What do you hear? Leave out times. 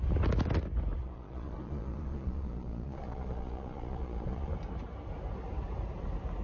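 Wind rushing and buffeting on the microphone of a phone filmed from a moving car, with road noise beneath it.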